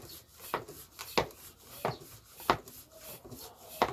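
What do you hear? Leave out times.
Bicycle pump inflating a bike tyre.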